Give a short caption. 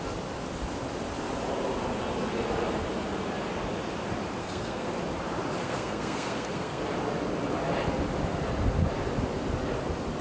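Steady outdoor waterside noise: wind on the microphone over the wash of water.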